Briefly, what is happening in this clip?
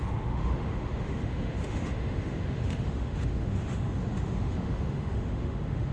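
Steady rumble of street traffic, with a few faint ticks over it.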